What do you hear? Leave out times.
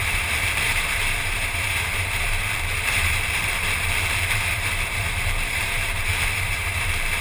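Steady wind and road noise of a car cruising at speed, picked up by a camera mounted on the hood.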